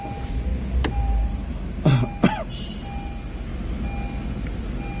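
Honda HR-V started with its push button: the engine cranks and catches with a brief low rumble about half a second in, then settles to idle. A dashboard warning chime beeps about once a second, and someone clears their throat twice around two seconds in.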